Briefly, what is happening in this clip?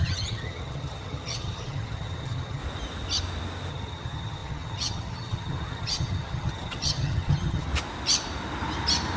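Birds chirping in short repeated calls.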